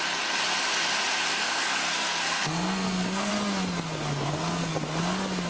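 2003 Mitsubishi Lancer's 2.0 L 4G94 four-cylinder engine running, then from about two and a half seconds in revved high, its pitch rising and falling several times. This is the test run after new oxygen sensors were fitted to cure a rough idle.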